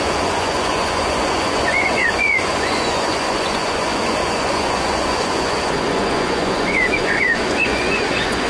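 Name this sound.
bird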